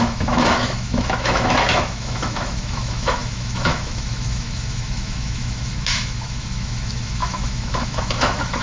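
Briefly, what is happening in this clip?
Breaded channel catfish frying in hot oil in a cast iron pot, a steady sizzle.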